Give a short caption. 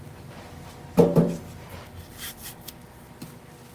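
A kitchen knife cutting an apple.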